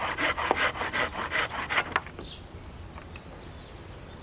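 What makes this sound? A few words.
hand saw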